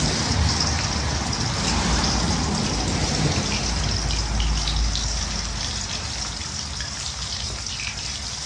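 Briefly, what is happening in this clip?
Pieces of pork fat frying in a wok, with a steady sizzle and fine crackle as the lard renders out.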